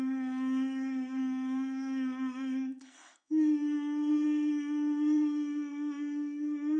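A man's voice humming a closed-mouth 'mm' in the chewed-hum vocal exercise, the jaw moving as if chewing while the tone stays soft and continuous. Two long held notes, the second a little higher, with a short break between them about three seconds in.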